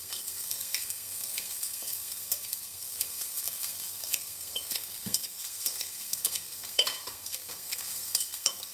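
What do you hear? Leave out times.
Asparagus pieces frying in butter in a pan, sizzling steadily, with a few short clicks and scrapes.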